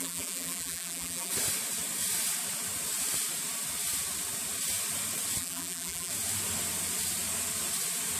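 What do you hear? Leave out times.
Hardware weighing and packing machine running: vibratory bowl feeders and conveyors carrying screws, making a loud, steady hiss and rattle.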